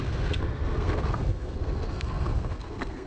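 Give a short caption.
Electric onewheel with a SuperFlux hub motor climbing a steep dirt hill: a steady low rumble from the tyre on rough ground, with a few short grunts from the rider.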